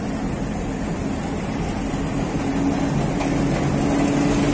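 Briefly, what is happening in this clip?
Bangladesh Railway diesel locomotive 6016 running under power as it hauls the train out, a steady engine hum.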